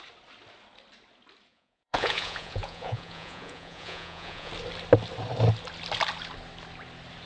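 Water splashing and sloshing as a hooked tautog is hauled to the surface beside a kayak, starting abruptly about two seconds in. There are several sharp knocks, the loudest a little past halfway.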